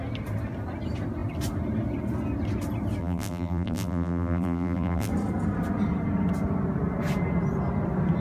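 A low rumble that grows steadily louder, with scattered light clicks and faint voices over it.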